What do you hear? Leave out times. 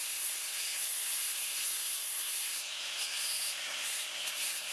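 Electric angle grinder with an abrasive disc grinding the steel of an old butcher's knife: a steady motor whine that wavers slightly in pitch, under the hiss of the disc on metal, dipping briefly several times.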